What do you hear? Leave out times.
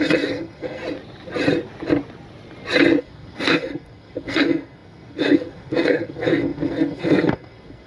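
Metal parts of a hand-cranked meat grinder clinking and scraping as its front ring and cutting plate are handled and taken off.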